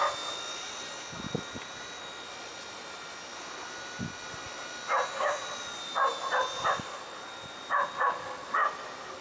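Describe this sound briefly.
Blade mCP X V2 micro RC helicopter's electric motors and rotors whining steadily overhead, the pitch dipping and recovering now and then as it manoeuvres.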